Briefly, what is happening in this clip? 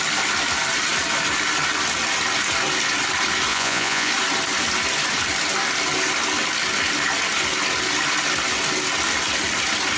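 Bathtub tap turned on and left running, water pouring steadily into a partly filled tub and working bubble bath into foam. The flow is weak, which she puts down to low water pressure.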